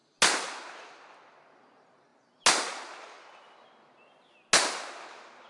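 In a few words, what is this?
pistol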